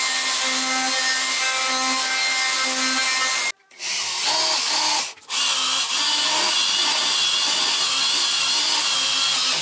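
Handheld electric router running steadily, cutting a groove in a plywood disc. After a break about four seconds in, an electric drill runs with a high whine, boring into the plywood.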